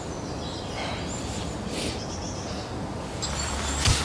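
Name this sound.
woodland birds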